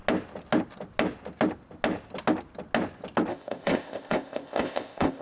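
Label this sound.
hammer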